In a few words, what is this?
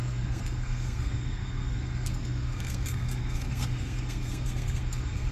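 motor hum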